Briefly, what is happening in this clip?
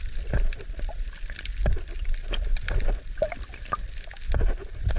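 Water gurgling and sloshing around a spearfisher's camera at the sea surface, with many scattered clicks and knocks.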